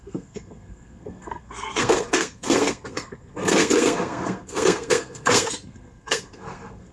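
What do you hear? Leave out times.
Kitchen things being handled.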